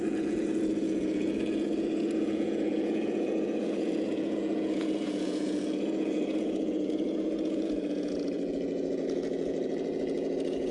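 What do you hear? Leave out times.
Traxxas TRX-4 RC crawler's electric motor and gear drive whining steadily as it crawls over rock.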